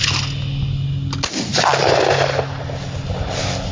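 A single shotgun shot at a clay skeet target, a sharp crack about one and a half seconds in.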